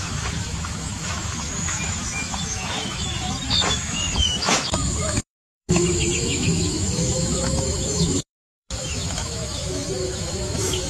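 Outdoor rural background: small birds chirping and a steady high insect drone over a low rumble, broken three times by short gaps of dead silence.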